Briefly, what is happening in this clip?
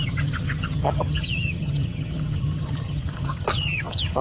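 Mixed farmyard poultry flock of geese, ducks and chickens feeding on grass: scattered clucks.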